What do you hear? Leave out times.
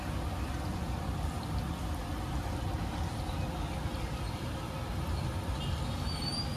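Steady rumble of road traffic from passing vehicles, with a few short high tones sounding over it.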